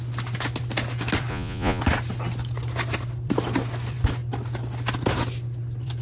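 Scissors cutting the packing tape on a cardboard shipping box, with hands handling the box: about six sharp clicks and knocks, the loudest a little after two seconds in, over a steady low hum.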